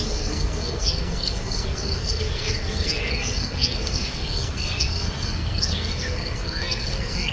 Rue de Vars, Chindrieux, France - Rallye lointain
Dans la campagne à Chindrieux, la cloche sonne, grillons, oiseaux et rallye de Chautagne en arrière plan.